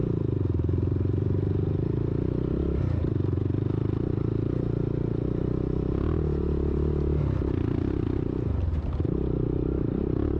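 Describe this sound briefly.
Honda TRX400EX ATV's air-cooled single-cylinder four-stroke engine running along a rocky trail, its note dipping briefly a few times.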